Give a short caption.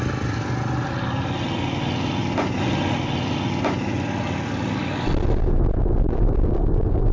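Mud-bogging pickup truck's engine running hard as it churns through a water-filled mud pit.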